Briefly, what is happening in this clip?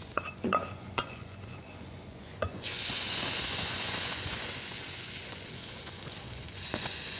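A few light clicks of a wooden spatula in a frying pan.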